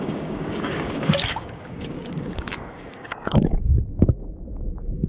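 Sea water washing and sloshing around shoreline rocks, swelling about a half to one and a half seconds in. About three and a half seconds in it gives way to a low rumble with two thumps.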